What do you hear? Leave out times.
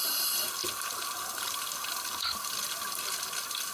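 Underwater sound through a camcorder housing: a scuba diver breathing on a regulator.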